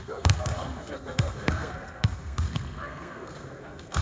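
Basketballs bouncing on a hardwood gym floor as players dribble: several sharp thuds at uneven intervals, thinning out in the last second.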